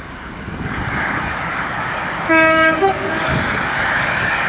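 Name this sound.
train horn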